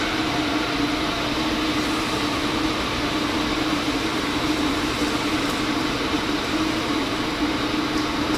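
Steady hiss with a faint low hum: an electric kettle heating water toward the boil. A couple of faint ticks come near the end.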